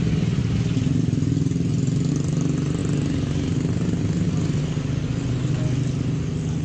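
An engine idling steadily, a low even drone that does not change.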